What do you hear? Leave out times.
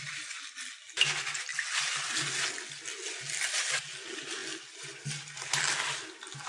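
Kitchen tap running into a sink, water splashing as spinach is rinsed under it, with soft handling knocks. The flow stops briefly a few times.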